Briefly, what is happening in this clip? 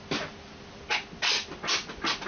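Palette knife scraping and tapping as oil paint is worked.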